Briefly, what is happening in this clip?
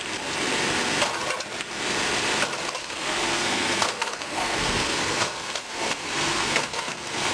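Hydraulic stone-splitting machine running with a steady noisy drone from its power unit, broken by repeated sharp cracks and knocks as stone slabs are split and shifted on the machine.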